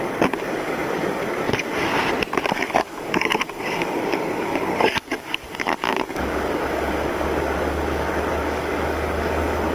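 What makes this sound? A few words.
animal call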